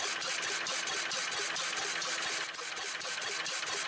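1930 Fairbanks-Morse Model Z Style C 3 hp flywheel engine running steadily with a quick, even beat; it is throttle-governed, so it fires every cycle rather than hit-and-miss. The sound dips slightly about two and a half seconds in.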